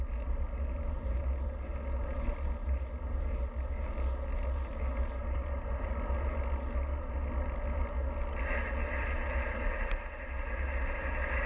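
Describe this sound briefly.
Steady running noise of a moving vehicle: a heavy low rumble under a continuous hiss.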